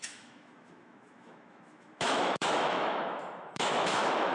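Handgun shots fired on an indoor range: a quick pair about two seconds in, then a third about a second later, each very loud and followed by a long echoing tail off the range's hard walls.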